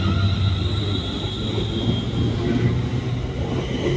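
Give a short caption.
Class 350 Desiro electric multiple unit running along the platform, its traction motors giving a whine in several steady, wavering tones over the rumble of the wheels.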